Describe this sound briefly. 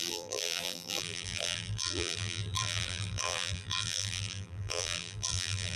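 Steel spoon scraping and clinking against a metal kadai while stirring dry red chillies roasting in a little oil.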